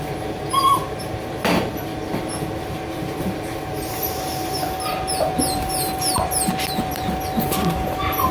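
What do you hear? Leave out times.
Young puppies playing on a tile floor.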